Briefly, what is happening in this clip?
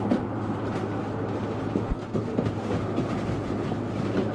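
Several puppies scrambling over shredded newspaper bedding: a constant rustling and crinkling of paper with many small scratches and knocks, over a steady low hum.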